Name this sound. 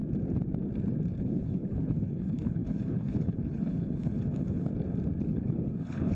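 wind noise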